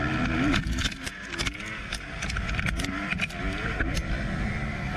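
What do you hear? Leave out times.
Motocross dirt bike engine heard from the rider's onboard camera, revving up and falling back again and again as it races over the dirt track.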